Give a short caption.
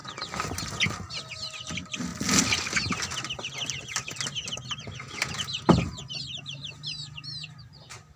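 Young chickens in a brooder peeping and chirping, many short high rising peeps.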